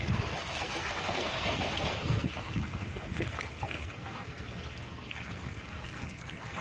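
Small waves washing against the rocks of a seawall: a steady hiss of moving water, with a few faint knocks.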